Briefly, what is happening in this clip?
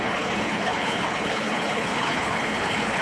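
A train running on the rails: a steady, loud rolling rumble and rush with a faint low hum.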